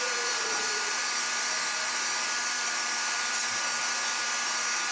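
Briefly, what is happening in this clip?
Steady whirring hum from a small machine running while the circular bottling machine fills a glass flask with liquid.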